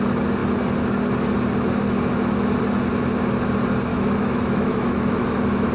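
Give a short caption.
Interior hum of a Solaris Urbino 18 III articulated bus's Euro 6 diesel engine, running steadily with no revving.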